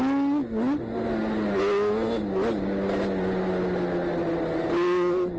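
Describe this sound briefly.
Yamaha Banshee's twin-cylinder two-stroke engine heard from the quad being ridden.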